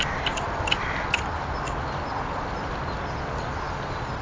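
Outdoor ambience: a rapid series of high, sharp chirps or ticks, about five a second, fading out after a second and a half, over a steady low background rumble.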